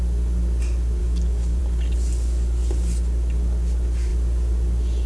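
Steady low hum and faint hiss of the recording's background noise, with a few faint clicks. Near the end it cuts out suddenly and fades back in.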